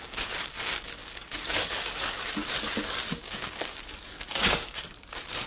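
Clear plastic bag crinkling and rustling as it is handled and pulled off a boxed lamp, irregular throughout, with a louder rustle a little under four and a half seconds in.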